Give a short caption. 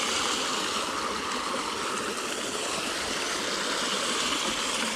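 River water rushing steadily, an even unbroken flow with no single splashes.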